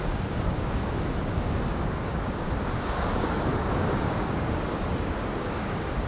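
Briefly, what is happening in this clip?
Lake waves washing against a pier wall and rocks: a steady rushing of surf.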